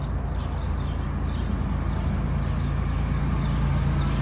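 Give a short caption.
Diesel locomotives of an approaching CSX intermodal freight train rumbling, growing steadily louder as the train nears.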